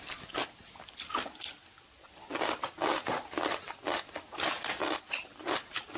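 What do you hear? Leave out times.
Close-up crunching and chewing of pickled cucumber.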